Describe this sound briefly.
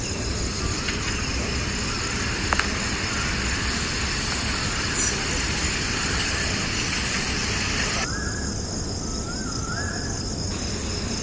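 Steady rain falling on a paved terrace and potted plants, an even hiss throughout. A few short chirping calls come through now and then.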